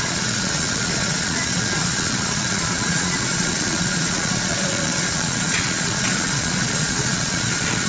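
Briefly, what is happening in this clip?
A steady, even hiss at constant level, with a few faint ticks late on.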